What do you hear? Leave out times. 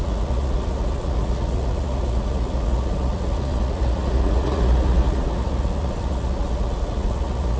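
Steady low rumble of a car's engine and tyres on the road, heard from inside the cabin while driving.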